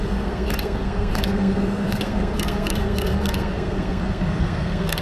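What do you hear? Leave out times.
NS Class 1700 electric locomotive approaching at a distance, a steady low hum, with two runs of sharp ticks.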